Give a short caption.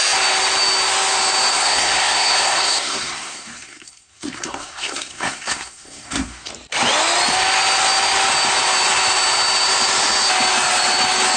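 Drill turning a paddle mixer through a bucket of tile mortar.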